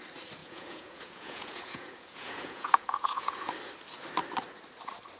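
Small hard objects being handled: scattered light clicks, then one sharp click about two and a half seconds in followed by a quick run of small rattling clicks, and a couple more clicks near the end.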